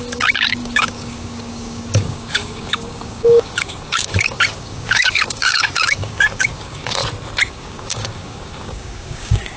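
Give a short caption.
Fast-forwarded handling noise of a Rotring 800+ mechanical pencil's stylus tip being swapped and its paper leaflet handled: a quick, irregular run of small clicks and paper rustles.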